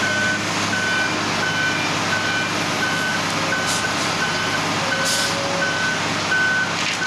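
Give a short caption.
Heavy diesel plant running steadily: a hydraulic excavator working a rock grab, its engine note shifting with the hydraulic load.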